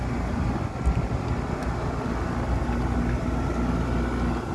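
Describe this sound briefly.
Steady mechanical hum of rooftop air-conditioning condensing units running, their fans and compressors giving a constant low drone with several steady tones, broken by a few light knocks.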